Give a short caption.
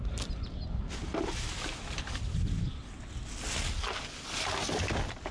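Irregular clicks, knocks and clatter of scrap items being handled and sorted by hand.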